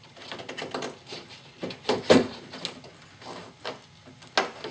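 Irregular clicks and soft knocks as the inner window weather stripping is pressed by hand onto the top edge of a Ford Mustang door. The sharpest knocks come a little over one and a half seconds in and again near the end.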